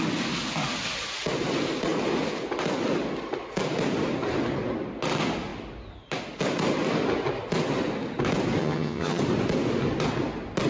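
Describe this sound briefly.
Aerial fireworks going off overhead in quick succession.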